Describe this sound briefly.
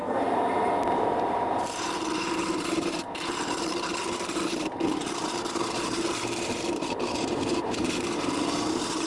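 Turning tool cutting a spinning resin-and-walnut-shell blank on a wood lathe, a steady scraping cut with a steady hum underneath, throwing off ribbon shavings.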